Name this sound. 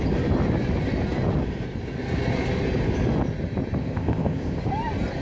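freight train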